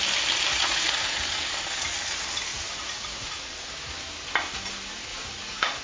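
Deboned sardines sizzling as they fry in hot coconut oil in a pan, the sizzle easing off after the first couple of seconds. Two sharp clicks come about a second apart near the end.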